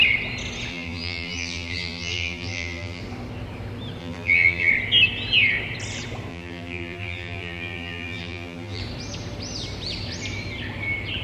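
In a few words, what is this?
bird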